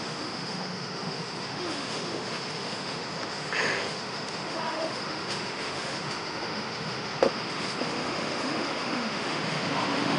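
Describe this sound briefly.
Steady, rapidly pulsing insect drone.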